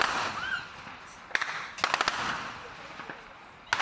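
Gunshots echoing down a street: a shot at the start, another about one and a half seconds in, a quick burst of about four just after, and one more near the end, with voices in the background.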